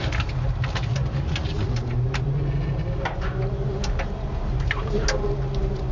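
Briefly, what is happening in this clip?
Electric-converted 1960s Ford F-100 pickup driving off with no engine running.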